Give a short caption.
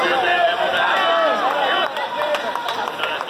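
Background voices chattering in a crowded gym.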